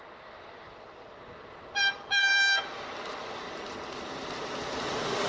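Alstom ETR 104 Trenitalia Pop electric train sounding its horn twice, a short toot and then a longer one, each on a single tone, while the rumble of the approaching train grows steadily louder.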